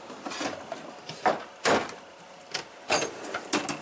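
A series of sharp, irregular clicks and knocks from tools and cases being handled in a mechanic's toolbox, the loudest about two seconds in.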